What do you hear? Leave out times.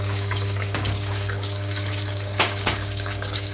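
Top-loading washing machine filling: a stream of water pours from the detergent dispenser into the drum, onto a plush doll and a heap of powdered detergent, with a steady low hum underneath.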